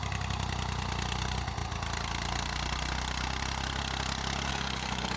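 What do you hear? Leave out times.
Massey Ferguson 240 tractor's three-cylinder diesel engine running under load while the tractor pushes sand with a front blade.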